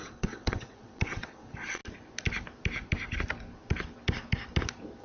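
Pen stylus tapping and scratching on a tablet computer's screen while handwriting: a string of irregular sharp taps with short, faint scratches between them.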